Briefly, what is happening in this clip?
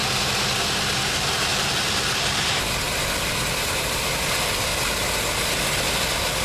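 DON-1500B combine harvester's diesel engine and threshing machinery running steadily while cutting wheat.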